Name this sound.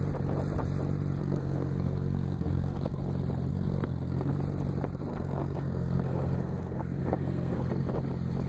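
motorcycle engine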